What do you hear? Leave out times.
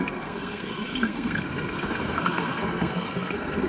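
Underwater ambience picked up through a dive camera housing: a steady low rushing hiss with scattered faint gurgles, chirps and ticks.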